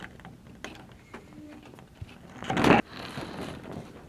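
A Suntuf corrugated polycarbonate roofing panel being handled against the wooden greenhouse rafters: a few light knocks, then a loud scraping, flexing rush of plastic on wood about three seconds in that builds and stops abruptly.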